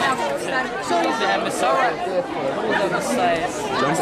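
Many voices chattering and talking over one another, with a laugh about a second in.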